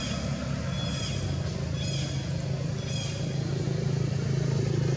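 Steady low engine hum of a motor vehicle, growing louder near the end as it comes closer. Over it, a short, high, falling call repeats about once a second.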